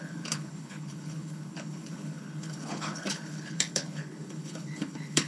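Scattered light metallic clicks and taps from a screwdriver working at the sheet-metal inner burner door of a Bradford White gas water heater, over a steady low hum.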